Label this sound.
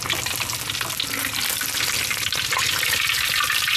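spoon, frying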